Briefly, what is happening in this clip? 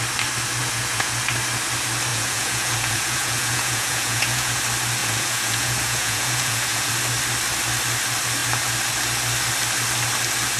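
Food sizzling steadily in a frying pan, with scattered small pops and crackles.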